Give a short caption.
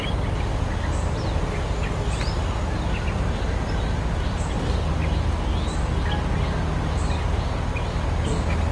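Olive-winged bulbuls giving faint short chirps over a steady low rumble.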